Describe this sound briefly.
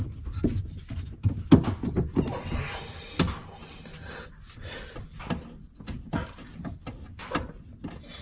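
A 19 mm wrench working the shifter cable's retaining nut by hand in a cramped space: irregular metal clicks, taps and scrapes with handling rustle.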